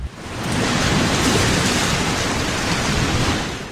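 Sea surf washing on a shore: a steady rushing noise that fades in over the first half second and fades out near the end.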